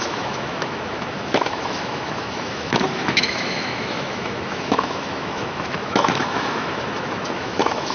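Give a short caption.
Tennis ball struck by racquets back and forth in a long baseline rally.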